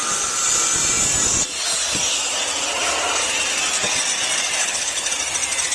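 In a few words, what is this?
circular saw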